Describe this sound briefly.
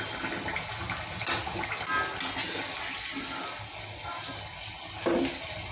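Potato halves frying in hot oil in a kadhai: a steady sizzle and bubbling that slowly fades as the pieces are lifted out.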